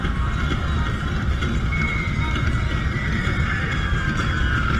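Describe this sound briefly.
Motorcycle engines idling while stopped in traffic, a steady low rumble, with the rider's own cruiser close by.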